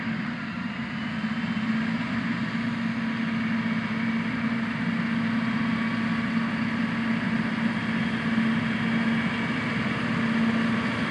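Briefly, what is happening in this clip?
Challenger MT775E rubber-track tractor's diesel engine running steadily as it pulls a loaded box manure spreader.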